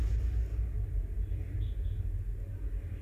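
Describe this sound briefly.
Steady low background rumble.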